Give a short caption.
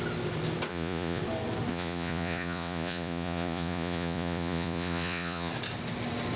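Packaging-line machinery running with a steady hum of several low held tones, with scattered sharp clicks and knocks of jars on a slat-top conveyor.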